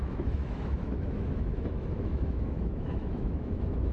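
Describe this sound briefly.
Freight train of covered hopper cars rolling past close by, a steady, loud rumble and rattle of steel wheels on the rails.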